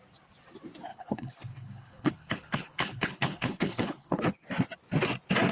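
Hammer driving a nail into the edge of a plywood box: a few light taps, then a run of about a dozen sharp strikes, about four a second, spacing out over the last few blows.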